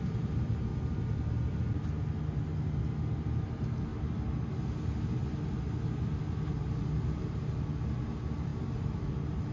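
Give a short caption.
Steady low machine hum with a haze of noise above it.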